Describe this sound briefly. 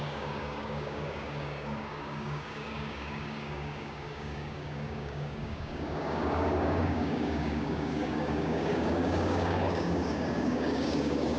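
Beechcraft 1900D's twin Pratt & Whitney PT6A turboprops and propellers on landing and taxi: a steady propeller drone with several hum tones, growing louder as the plane comes closer.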